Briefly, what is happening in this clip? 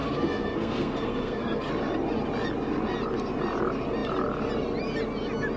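A colony of sea lions hauled out on rock, many animals barking over one another in a continuous chorus.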